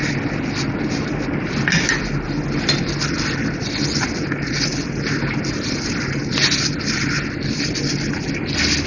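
Hand in a plastic glove mixing fish pieces with flour and spices in a stainless steel bowl: glove rustling and pieces rubbing against the bowl, with a few louder rustles about one and a half, two and a half, six and a half and eight and a half seconds in.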